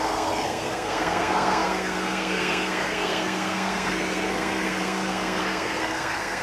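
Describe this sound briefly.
Two-stroke chainsaws running at high revs.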